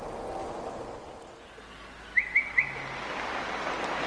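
A bird chirps three quick, rising notes over faint, steady outdoor ambience.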